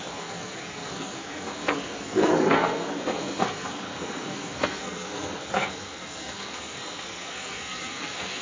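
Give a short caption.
Steam train rolling slowly.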